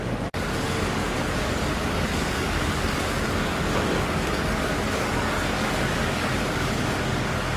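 Steady, loud background din, an even rushing noise with no distinct knife strokes standing out, broken by a split-second dropout about half a second in.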